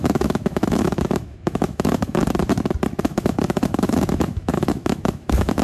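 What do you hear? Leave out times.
Aerial shells of a daytime fireworks display bursting in a rapid, near-continuous barrage of loud bangs and reports, with a few brief lulls.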